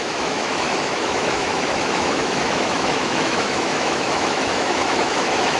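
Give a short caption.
Sugar syrup at a rolling boil in a wide metal pan with rosogolla (chhena) balls cooking in it, bubbling and frothing with a steady rushing hiss.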